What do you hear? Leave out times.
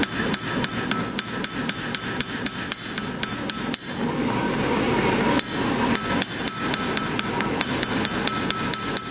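Hand hammer striking a small red-hot steel workpiece on an anvil: a quick, continuous run of blows with some metallic ring between them.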